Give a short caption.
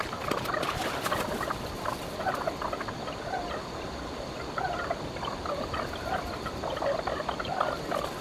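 Outdoor ambience of many birds calling: short chirps and calls, scattered and overlapping throughout, over a faint steady background noise.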